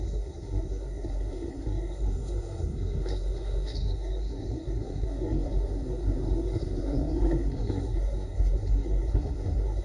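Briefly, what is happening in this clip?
Subaru Legacy race car's boxer engine, heard from inside the cabin, running at low revs under light throttle as the car pulls away and rolls slowly, with a steady low rumble.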